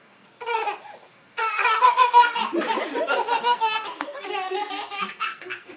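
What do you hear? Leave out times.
A toddler laughing hard and high-pitched in several bouts with short pauses between them.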